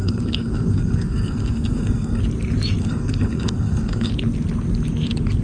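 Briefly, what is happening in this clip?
Several stray kittens crunching dry kibble: many quick, irregular crunches, over a steady low rumble.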